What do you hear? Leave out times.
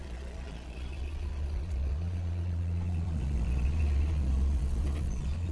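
A vehicle's engine and road noise heard from inside the cabin while driving.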